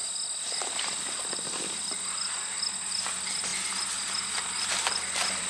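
Steady chorus of late-summer field insects, several high trills layered at once, one of them pulsing. Soft footsteps brushing through tall grass come and go under it.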